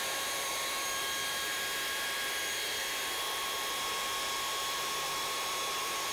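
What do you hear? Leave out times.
Parkside PSTK 800 C3 800 W barrel-type jigsaw switched on and running with a very loud, steady high whine.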